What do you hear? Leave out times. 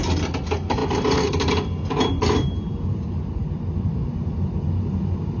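Hydraulic excavator's diesel engine working.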